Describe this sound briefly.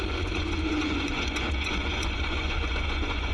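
Go-kart engine running at low speed, heard from a camera mounted on the kart, with a heavy low rumble throughout.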